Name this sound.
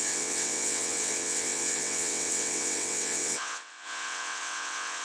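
lathe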